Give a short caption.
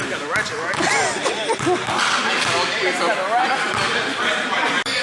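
A basketball bouncing on a gym court amid several people talking at once, with sharp knocks from the ball scattered through the chatter.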